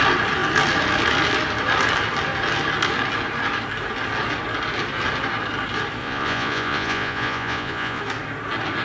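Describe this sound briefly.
Roulette ball rolling around the track of a spinning roulette wheel: a steady rolling whir that slowly grows quieter.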